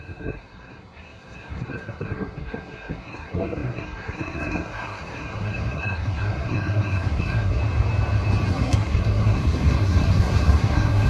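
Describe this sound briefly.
Canadian National diesel freight train approaching and passing.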